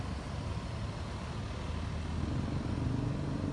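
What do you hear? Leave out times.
Street traffic: motor vehicles and scooters running past with a steady engine rumble.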